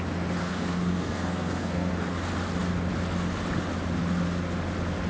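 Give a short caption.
Motorboat engine running steadily under way, with wind and water rushing past the hull.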